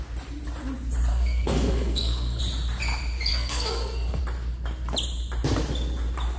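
Table tennis ball clicking off paddles and table in a rally, sharp ticks every second or so, with fainter clicks from balls at neighbouring tables. Short high squeaks, mostly in the middle.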